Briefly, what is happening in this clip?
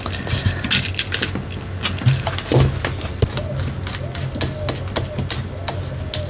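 Irregular small clicks and taps of hard plastic and metal parts being handled on a workbench.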